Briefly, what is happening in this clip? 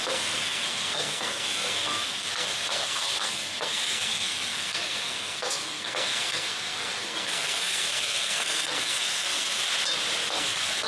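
Food sizzling in a wok over a propane wok burner while a metal ladle and spatula stir and scrape it, with frequent short clinks of metal on the wok.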